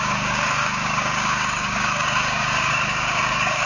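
Small engine of a single-wheel walk-behind plough running steadily under load as the plough cuts a furrow through dry soil.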